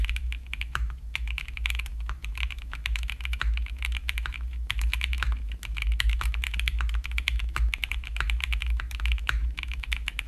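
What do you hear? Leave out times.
Typing on a QK60 aluminium-top mechanical keyboard with stock Emogogo Hybrid Black switches, an FR4 plate with plate foam, TX stabilizers and DMK keycaps. A few separate key presses come first.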